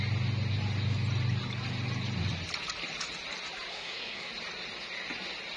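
Twin-tub washing machine's wash motor humming steadily as the pulsator churns clothes in water. The hum cuts off about two seconds in, leaving water swishing and dripping in the tub while the pulsator pauses before reversing.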